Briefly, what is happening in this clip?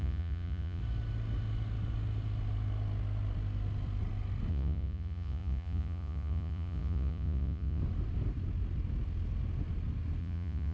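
Motorcycle engine running steadily under way.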